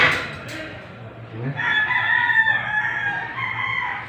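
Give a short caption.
A rooster crowing.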